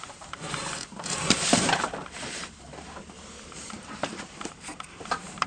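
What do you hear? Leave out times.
Rustling, shuffling and light wooden knocks as a wood-panel closet door is pushed open and people move around a cluttered room.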